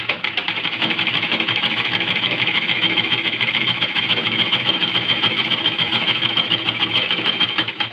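A domestic straight-stitch sewing machine stitching steadily at speed with a fast, even ticking. It is sewing a test seam after its loose presser foot was tightened, and the stitches are now forming evenly. It stops about seven and a half seconds in, followed by a couple of faint clicks.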